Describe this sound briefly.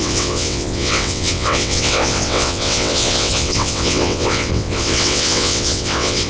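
A Belgian Malinois and a mixed-breed dog play-wrestling on gravelly ground: their paws scuff and crunch in many short scrapes and crackles.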